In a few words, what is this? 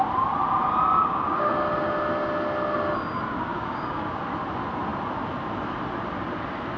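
siren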